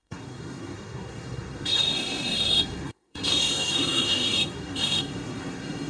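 Street noise with a high horn-like tone blaring in several short bursts over it. The sound starts abruptly after silence and cuts out completely for a moment about three seconds in.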